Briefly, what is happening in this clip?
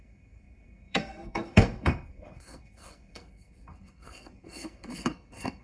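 Clinks and knocks of kitchenware as a glass pot lid and a food thermos are handled.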